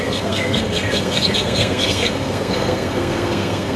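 Birds chirping in a quick run of short notes, thinning out after about two seconds, over a steady street background hum.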